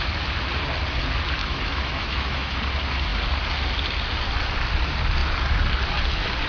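Wind buffeting the camera microphone in an uneven low rumble, over a steady hissing rush.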